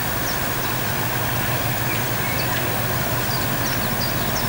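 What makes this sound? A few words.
bird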